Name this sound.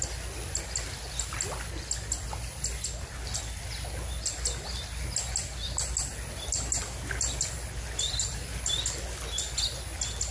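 bird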